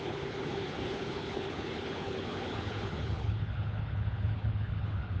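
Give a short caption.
Jet airliner engines at taxi power as an Airbus A330 rolls close by: a loud, steady roar with a held whining tone.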